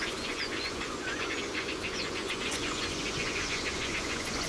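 Outdoor woodland ambience: a steady hiss full of rapid small chirps and ticks, with a few short bird chirps in the first second and a quick rhythmic trill near the end.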